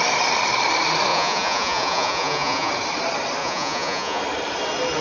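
Radio-controlled model truck running: a steady whine over a rushing noise, easing off a little about four seconds in.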